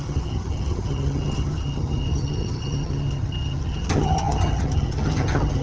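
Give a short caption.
Heavy truck diesel engine running with a steady low rumble.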